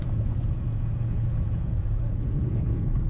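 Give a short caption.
Steady low rumble of a fishing boat's running outboard motor, with wind buffeting the microphone, and a few faint ticks on top.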